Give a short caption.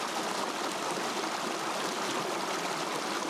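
Shallow mountain river rushing and splashing over boulders in small cascades, a steady, unchanging water noise.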